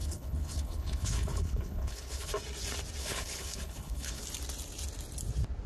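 Dry straw and dead-leaf mulch rustling and crackling as a gloved hand rummages through it, in irregular short crunches over a steady low rumble.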